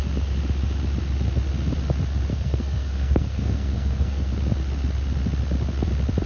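Steady low rumble with constant rubbing and knocking noises from a handheld phone being moved about close to the face. One sharper click comes about three seconds in.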